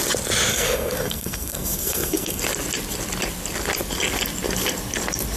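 A bite into a shawarma wrapped in flatbread, then close-miked chewing full of small, sharp wet clicks and crunches.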